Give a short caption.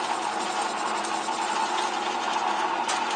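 Metal lathe running steadily while its tool cuts an aluminium pulley blank, an even machine hum.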